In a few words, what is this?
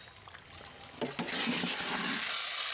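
water splashing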